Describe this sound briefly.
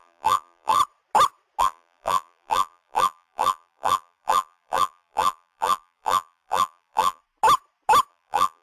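White-breasted waterhen's call, played as a lure.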